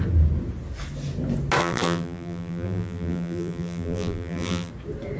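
A small cutting tool set down on a plastic cutting mat: two quick light clicks close together a little past a second in, amid faint handling of the sugar paste.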